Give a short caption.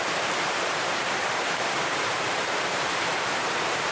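Shallow mountain stream rushing over rocks in small rapids: a steady, even rush of water with no change in level.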